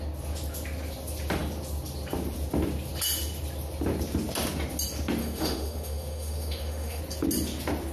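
Metal hand tools clinking and knocking as they are handled, in scattered sharp taps, over a steady low hum.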